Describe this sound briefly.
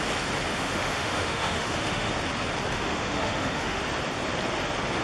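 Floodwater rushing over an overflowing low bridge.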